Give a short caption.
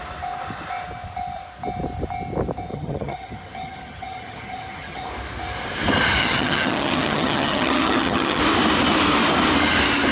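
A level-crossing warning bell rings with a steady, evenly pulsing tone while two electric commuter trains pass close by, one after the other. Each pass is a loud rush of wheels and clickety-clack over the rails that drowns out the bell.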